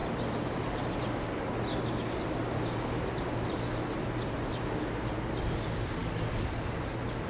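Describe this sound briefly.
Steady low background hum with the faint rumble of a distant electric freight train approaching.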